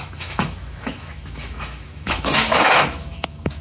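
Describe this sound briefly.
Clatter and clicks of objects being handled and set down at a metal workbench.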